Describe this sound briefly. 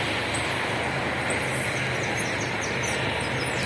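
Steady outdoor background rumble with a low hum, like distant traffic, with faint, quick, high chirps of small birds scattered through it.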